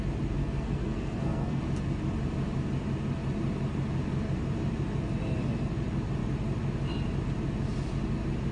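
Car engine and road noise heard from inside the cabin while driving at a steady speed: an even, low drone that holds steady throughout.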